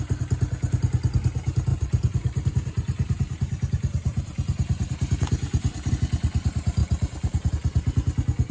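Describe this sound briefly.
Honda TRX250EX ATV's single-cylinder four-stroke engine with an aftermarket Big Gun exhaust, cold-started on the electric starter.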